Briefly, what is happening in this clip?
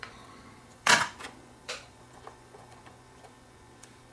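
Small clicks and taps of hands working a circuit board and soldering iron.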